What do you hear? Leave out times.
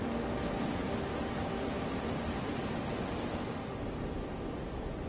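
Waterfall: the steady rush of water falling onto rocks.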